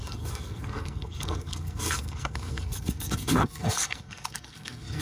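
Bully dog right up against the phone, with a low rumble of handling noise throughout and one loud, short thump about three and a half seconds in.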